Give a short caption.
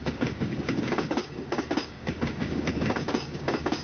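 Long Island Rail Road diesel-hauled passenger train approaching and passing: a steady locomotive engine hum with a bell ringing over and over.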